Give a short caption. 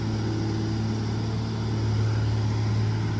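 Case 125B tracked excavator's diesel engine running steadily as it digs sandy gravel.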